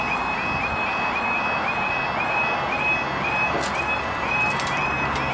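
Railway level crossing warning alarm sounding, a high pitched tone repeating rapidly and evenly, over a steady rushing background noise.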